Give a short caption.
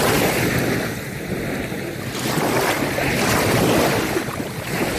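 Small waves breaking and washing up on a sandy shore.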